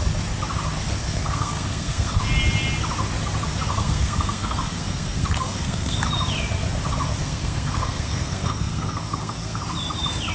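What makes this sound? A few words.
outdoor ambience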